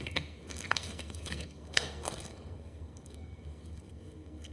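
Clear glue slime being squeezed and stretched by hand, giving a quick string of sharp clicks and pops for the first couple of seconds, then going quiet apart from one small pop near the end.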